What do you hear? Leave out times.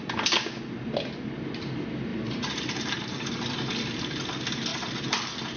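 Plastic cleaning-product bottles and a container being handled, with a run of clicks and knocks.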